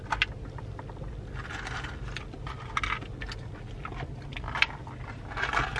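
Ice rattling and clicking in a plastic cup of iced coffee, with a few short sips through a straw, over a low steady car-cabin rumble.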